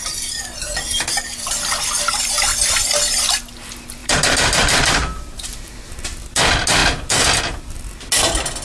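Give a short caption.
Wire whisk stirring a thin, creamy soup in a stainless steel pot.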